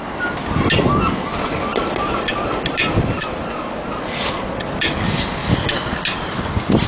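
Handling noise on a Singer 201K sewing machine: about a dozen sharp clicks and light taps at irregular intervals as a hand and the camera touch the machine's body. The machine is not running.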